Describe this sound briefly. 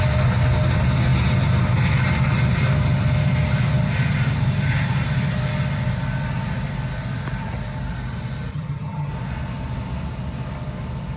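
A passing vehicle.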